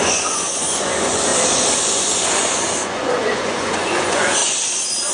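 LNER Azuma train moving along a station platform: a steady rumble with a high hiss that comes and goes as the carriages pass.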